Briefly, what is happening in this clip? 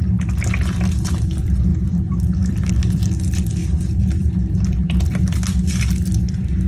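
Hands squeezing and kneading wet pink cornstarch paste with crumbled gym chalk, giving continuous wet squelches and fine crackling ticks over a steady low hum.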